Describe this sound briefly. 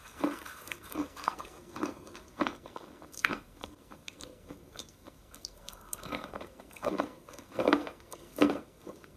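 Close-up chewing and biting of chunks of white chalk coated in brown clay paste.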